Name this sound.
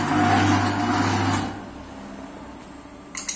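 filling machine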